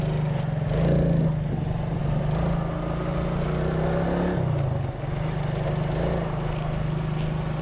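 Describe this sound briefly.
Small motor scooter engine running while riding along a road.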